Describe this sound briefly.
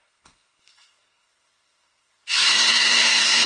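Cordless drill-driver, set to screwdriver mode, driving a screw through a wooden batten into a bamboo panel.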